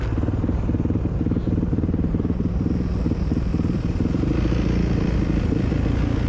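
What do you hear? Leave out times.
ATV engine running steadily while riding, a loud continuous drone.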